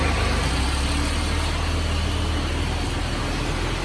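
Street traffic noise with a steady low engine hum from a nearby vehicle.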